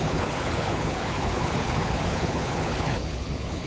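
Swollen, silt-laden mountain river in spate, rushing through rapids with a loud, steady roar. The hiss of the water drops away somewhat about three seconds in.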